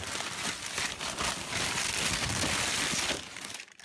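Clear plastic packaging bag crinkling and rustling as it is handled, a dense crackle that dies away about three and a half seconds in.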